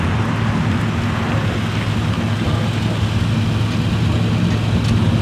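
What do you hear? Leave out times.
A car being driven: steady road and engine drone with a low hum underneath, unchanging throughout.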